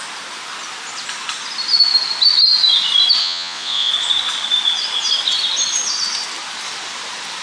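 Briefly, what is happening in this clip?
Songbirds singing in spring woodland.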